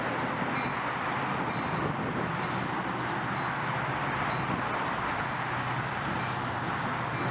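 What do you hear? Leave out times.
Metra commuter train passing: a diesel locomotive and bilevel passenger cars rolling by, a steady low hum and wheel noise, mixed with steady road traffic noise.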